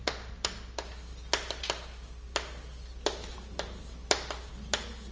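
Chalk on a chalkboard while characters are written: about a dozen sharp, irregular taps as each stroke strikes the board, over a steady low hum.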